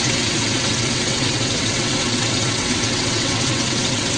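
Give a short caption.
Beef steaks sizzling steadily as they fry in butter in a nonstick pan.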